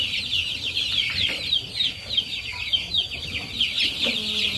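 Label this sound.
chick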